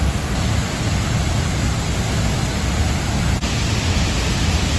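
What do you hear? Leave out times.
Waterfall plunging into its pool: a steady, loud rush of falling water.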